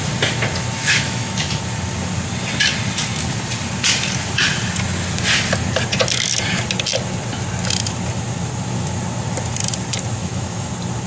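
Scattered light metallic clicks and scrapes from hands handling parts in a car's engine bay, with a small cluster of them about six and a half seconds in, over a steady low background hum.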